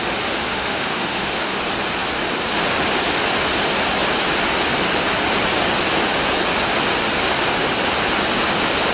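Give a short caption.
Waterfall and the cascading stream below it: a steady rush of falling water over rocks.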